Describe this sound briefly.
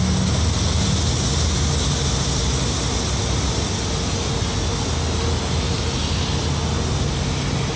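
Steady hiss with a low mechanical hum underneath: the background running of a self-service car wash, its machinery and vehicles.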